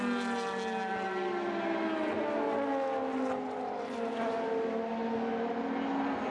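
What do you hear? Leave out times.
Several endurance race cars, prototypes and GT cars, passing one after another at speed, their engines overlapping. The engine notes keep rising and falling as each car changes gear and goes by.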